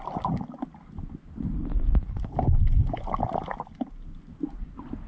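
Waves and water sloshing, heard muffled underwater through an action camera's microphone. Low rumbling swells come and go, the loudest about two and a half seconds in, between softer swishing.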